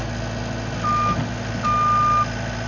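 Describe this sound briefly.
2014 Case TR270 compact track loader's diesel engine running steadily as the loader arms are raised and lowered.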